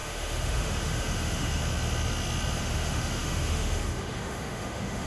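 Outdoor unit of a 1991 Trane XE1000 Weathertron heat pump running steadily in cooling mode: a steady hum from the compressor and condenser fan.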